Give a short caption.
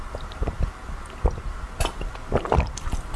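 A person biting and chewing matcha bread, with wet mouth clicks and smacks throughout.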